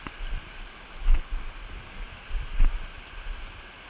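Mountain trout stream rushing over rocks in shallow riffles, a steady rushing wash. A few low thumps sound over it, the loudest about one and a half seconds in and just before three seconds.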